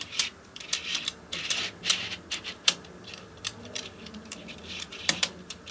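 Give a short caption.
Small magnetic balls clicking and snapping against one another as they are pressed and rolled onto a cylinder of the same balls: a fast, irregular run of sharp little clicks with a few louder snaps, over soft rubbing of the balls in the hands.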